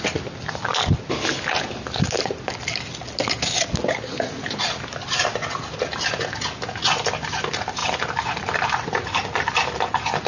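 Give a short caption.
A dog chewing and crunching on a chew, with irregular crunches and clicks and a few louder sharp cracks.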